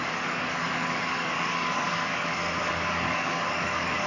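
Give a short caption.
Steady hiss with a faint low hum underneath: room tone and microphone background noise.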